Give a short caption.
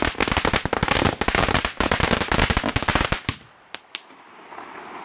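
A string of firecrackers going off in a fast, dense run of bangs.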